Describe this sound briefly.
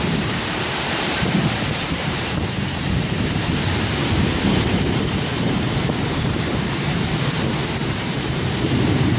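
Torrential rain pouring down in strong, gusting storm wind.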